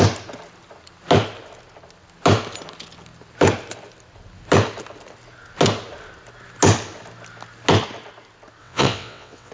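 Heavy, thick-bladed Schrade bolo machete chopping into a standing tree trunk: nine steady blows, about one a second, each a sharp chunk of steel biting into wood.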